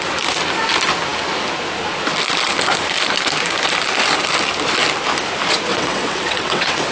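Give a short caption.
Crinkling and rustling with sharp clicks.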